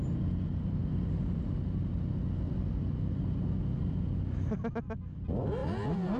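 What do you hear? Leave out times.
Several sport motorcycles idling at a standstill with a steady low rumble.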